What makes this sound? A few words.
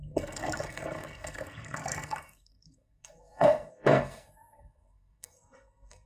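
pouring water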